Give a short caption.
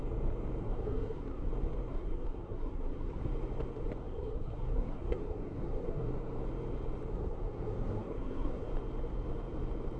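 Honda Goldwing motorcycle riding at road speed: a steady engine hum under continuous wind rush.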